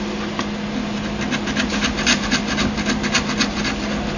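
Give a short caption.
A small metal blade scraping leftover adhesive off the edge of a tablet's frame.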